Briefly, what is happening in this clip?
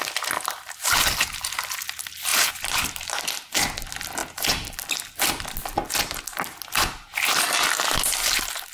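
Slime being squished, pressed and stretched by hand, giving a dense, irregular run of sticky crackles and pops.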